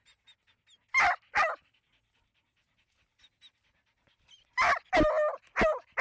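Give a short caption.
Mongrel hunting dog barking at an armadillo's burrow in bursts.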